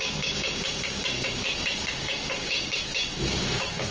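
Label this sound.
metal tapping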